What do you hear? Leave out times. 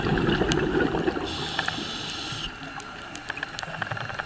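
Scuba diver breathing underwater through a regulator.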